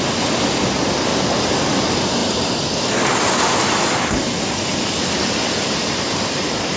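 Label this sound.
thunder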